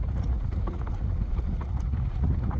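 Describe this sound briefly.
Wind buffeting the action camera's microphone as a mountain bike rides down a dirt and gravel trail, with tyres crunching over loose stones and the bike rattling over bumps.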